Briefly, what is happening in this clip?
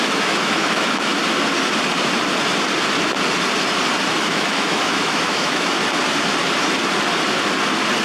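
Steady hiss of rain falling on the tree canopy, with a few sharp ticks scattered through it.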